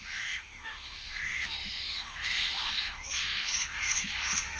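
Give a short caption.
A dense chorus of many birds calling at once, with overlapping honking calls and high, quickly repeated chirps.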